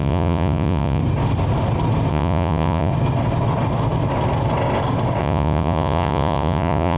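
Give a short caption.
A ship's engine running steadily under way: a loud, even low rumble with no change in pitch.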